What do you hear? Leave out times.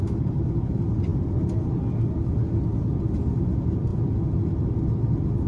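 Steady low rumble inside the passenger cabin of an Airbus A330-200 airliner, the noise of its engines and airflow.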